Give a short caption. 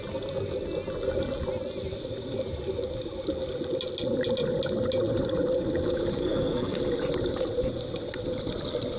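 Scuba regulator exhaust bubbles rushing and gurgling underwater, heard muffled through a waterproof camera case.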